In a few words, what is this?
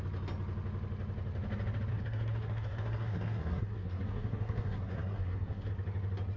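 tractor engine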